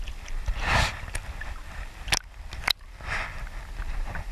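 Sea water lapping and swishing close to the microphone, with two sharp clicks about half a second apart midway through.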